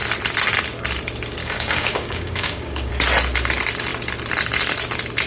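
Small clear plastic bag of foam beads crinkling irregularly as fingers handle and squeeze it to get it open.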